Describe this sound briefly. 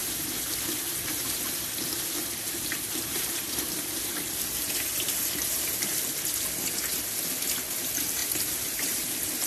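Steady rain falling and splashing onto a wet surface and puddles.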